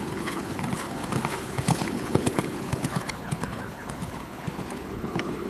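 Hoofbeats of a show-jumping horse cantering on sand arena footing: a run of dull thuds, with the loudest strikes about one and a half to two and a half seconds in.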